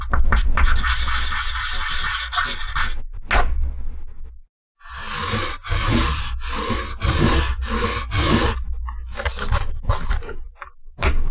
Sound effects > Objects / House appliances
Pencil - Writing and Taps
Intense scribbling, tapping, and writing with a pencil on a piece of paper.
note, tapping, studying, crayon, writing, paper, chalkboard, shading, chalk, drawn, written, pencil, tap, drawing